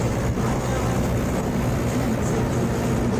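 Mahindra 585 DI tractor's 50 hp diesel engine running steadily under load, hauling a loaded trolley at road speed, mixed with tyre and road noise.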